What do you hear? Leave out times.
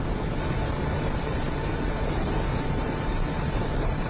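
Aircraft engine noise heard from inside the cockpit: a loud, unchanging drone of engines and rushing air, with a steady low hum and a thin steady whine above it.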